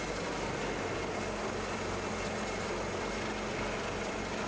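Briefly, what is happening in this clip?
Coastguard search-and-rescue helicopter, an AgustaWestland AW189, hovering with a steady rotor and turbine din and a low hum.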